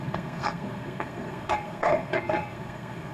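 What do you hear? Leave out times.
Orange plastic funnel pulled from the oil filler neck of a pit-bike engine and set down by a glass measuring jug. A quick rattle of light clicks comes first.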